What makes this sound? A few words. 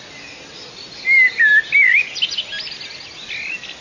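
bird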